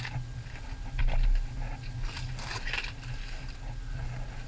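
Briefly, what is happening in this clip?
Footsteps and scrapes of a person moving over rock in a lava-tube cave: irregular crunches, clicks and scuffs.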